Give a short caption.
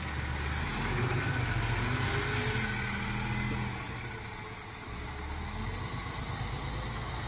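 City bus engine and drivetrain running on the road, sped up to double speed, with revs rising and falling as it pulls away and changes gear over steady road noise.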